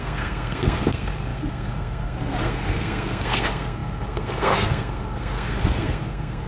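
Handling noise as a dressed dog mannequin is turned over: satin fabric rustling in a few soft swishes, with two light taps about a second in.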